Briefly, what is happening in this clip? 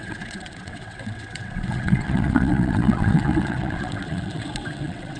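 Scuba diver breathing through a regulator underwater.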